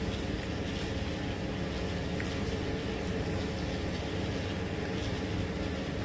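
A steady, unchanging machine-like hum and rush, with faint steady tones in the low-middle range and no distinct events.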